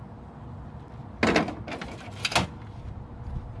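Two short scraping rattles about a second apart as an expansion card is pulled out of its slot in a metal computer case.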